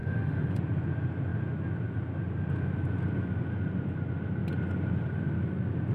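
Steady road and wind noise of a car cruising at motorway speed, heard from inside the cabin, with a thin steady high whine running through it.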